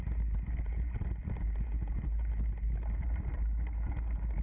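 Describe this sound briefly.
Loud, steady wind buffeting and rumble on the microphone of a camera carried on a mountain bike ride over a rough trail, with frequent knocks and rattles from the bumpy ground.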